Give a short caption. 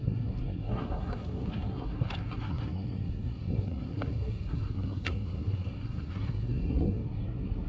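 Steady low rumble of river water and wind on the microphone aboard a bamboo raft.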